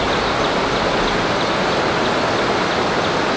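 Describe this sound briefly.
Mountain stream rushing: a steady, even rush of water noise that does not change.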